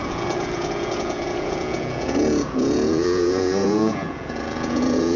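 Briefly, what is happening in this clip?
Dirt bike engine revving hard and backing off over and over.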